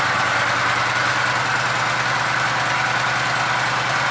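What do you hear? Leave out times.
Kawasaki Vulcan 900 Classic's V-twin engine idling steadily.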